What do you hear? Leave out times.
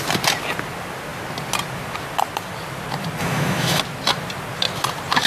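Irregular sharp clicks and ticks, about a dozen, some in quick pairs, over a faint steady background.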